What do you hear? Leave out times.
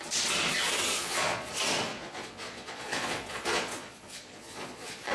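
Latex 260 modelling balloons squeaking and rubbing against each other as they are twisted and pressed into place by hand, in irregular runs of squeaks with a couple of short pauses.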